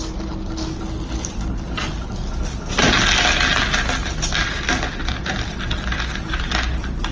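Small plastic packet of nuts and bolts being opened and handled: soft crinkling with small clicks, turning into a louder burst of plastic crackling about two and a half seconds in that lasts over a second.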